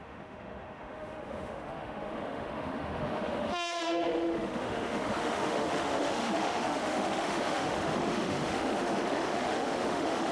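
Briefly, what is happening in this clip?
Long Island Rail Road M7 electric multiple-unit train approaching and running through a station at speed without stopping.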